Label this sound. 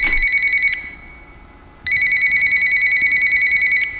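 telephone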